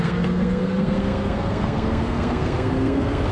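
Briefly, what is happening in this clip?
Motorcycle engine heard from an onboard mount at track speed, its pitch falling and rising again and again with the throttle, over wind rushing on the microphone.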